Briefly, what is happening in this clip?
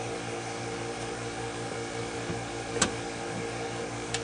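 Steady machinery hum in an engine room, with a few sharp metallic clinks of hand tools on the generator's mounting nuts and bolts.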